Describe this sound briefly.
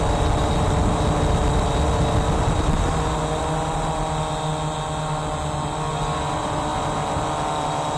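Walkera Voyager 3 quadcopter's electric motors and propellers whining steadily, heard from the aircraft's own camera.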